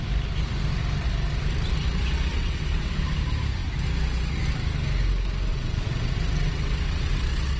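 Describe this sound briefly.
Go-kart engine running, recorded close on the kart itself, with a heavy low rumble and a pitch that rises and falls as the kart speeds up and slows through the corners.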